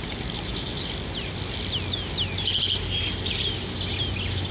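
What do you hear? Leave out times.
A steady, unbroken high insect drone at one pitch.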